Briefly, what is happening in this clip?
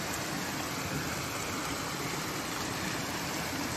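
Muddy flash-flood water rushing and spreading over gravel in a steady rush.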